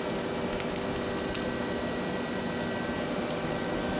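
CNC lathe's hydraulic unit running with a steady hum and several steady whining tones. A few small clicks from the control-panel keys, the sharpest about one and a half seconds in.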